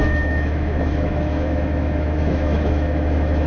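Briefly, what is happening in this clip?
KiHa 110 diesel railcar's engine working under power on a steep climb, a steady low drone with whining tones that drift slowly in pitch.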